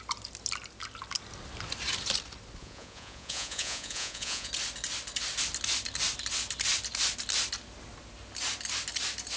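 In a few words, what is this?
spray bottle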